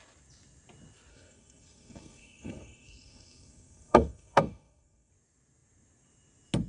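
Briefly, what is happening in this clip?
Claw hammer nailing round wooden poles onto a hut frame.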